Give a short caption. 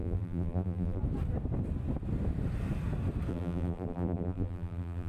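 Motorcycle engine running with road and wind noise, heard from the rider's seat.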